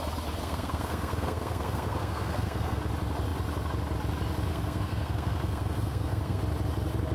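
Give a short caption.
Class 205 'Thumper' diesel-electric multiple unit's English Electric four-cylinder diesel engine running with a deep, pulsing beat.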